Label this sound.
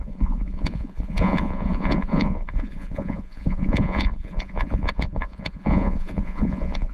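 kayak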